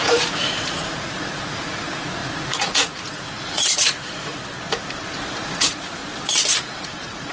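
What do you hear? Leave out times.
Scattered light clicks and clinks from a soldering iron and solder being worked at the pins of a circuit board, over a faint steady hiss.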